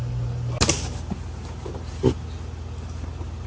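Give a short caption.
A few sharp knocks and clacks as a rolling suitcase and its telescoping handle are handled.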